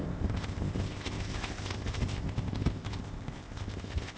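Wind buffeting the microphone of a phone carried on a moving electric scooter: a steady low rumble broken by many scattered clicks and knocks.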